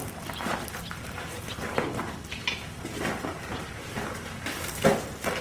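Irregular crunching of footsteps and donkey hooves on a gravel driveway, with a couple of louder scuffs near the end.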